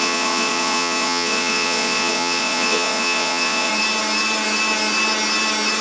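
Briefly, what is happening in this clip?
Electric meat grinder motor running steadily as it grinds peeled tomatoes, with a steady hum of several tones.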